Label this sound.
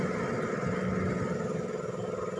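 excavator engine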